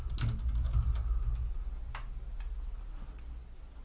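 Typing on a computer keyboard: a run of quick, irregular key clicks over a low steady hum.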